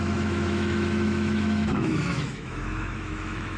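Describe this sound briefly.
Caterpillar DP150 diesel forklift engine running under hydraulic load while the mast is worked.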